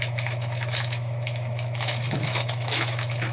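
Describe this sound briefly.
Hands handling a cardboard trading-card hobby box and its pack.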